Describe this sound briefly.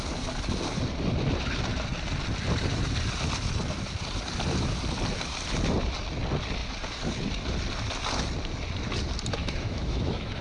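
Wind buffeting a GoPro Hero 2018's microphone as a Scott Scale 950 mountain bike rolls fast along a leaf-strewn dirt trail. Under the wind are the tyres' rumble and frequent knocks and rattles from the bike over bumps.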